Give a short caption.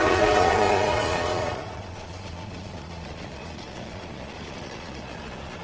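CSX diesel freight locomotive's air horn sounding a long signal with two short breaks.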